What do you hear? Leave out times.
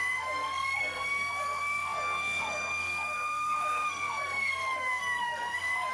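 Fire engine sirens on an emergency response, heard from inside the moving truck. Two run at once.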